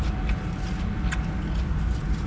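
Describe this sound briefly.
Fork clicking and scraping against a plastic salad tub as salad is picked up, a scattering of short sharp clicks over a steady low rumble.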